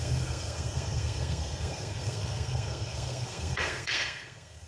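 A pan of pork, potatoes and carrots simmering on the stove, a steady low hum with faint cooking noise. Near the end come two sharp clacks close together, the second the louder, after which it goes quieter.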